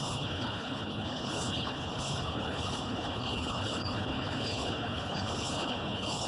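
Outdoor ambience: a steady high-pitched hiss with a soft pulse about every two-thirds of a second, a few short faint chirps, and one small click about four seconds in.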